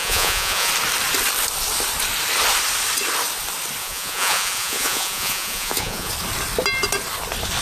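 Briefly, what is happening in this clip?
Mutton frying in hot mustard oil in a metal karahi, sizzling steadily while a metal spatula stirs and scrapes the meat and spice pastes through the pan.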